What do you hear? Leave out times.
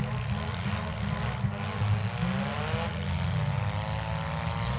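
Demolition derby cars' engines revving up and down together, many pitches rising and falling over one another, with now and then a sharp knock.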